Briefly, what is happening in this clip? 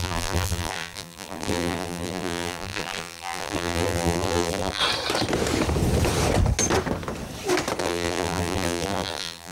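Skateboard run on a wooden mini ramp: urethane wheels rolling back and forth across the plywood, with repeated sharp knocks of the trucks and board hitting and sliding on the coping at each wall. It begins with a heavy thump as the run starts from running steps.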